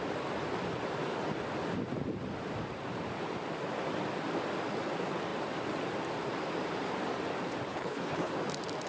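Steady rushing of fast-flowing river water.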